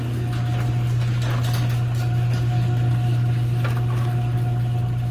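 Electric garage door opener running steadily as the sectional door rolls closed along its steel tracks, with only faint scattered roller ticks. No thumping or clicking at the track joint: the realigned track now lets the rollers pass smoothly.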